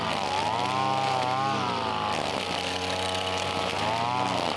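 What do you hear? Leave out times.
Petrol brush cutter's small engine running hard while it cuts grass and weeds. Its pitch rises and falls over and over as the cutting load and throttle change.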